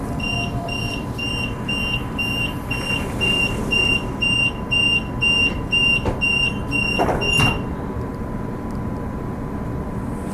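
Door-closing warning beeps on a Bombardier B-series electric train: a high beep repeating about three times a second for some seven seconds as the doors shut. It ends with a thump.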